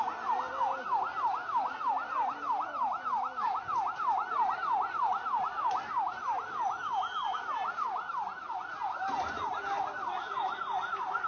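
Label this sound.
siren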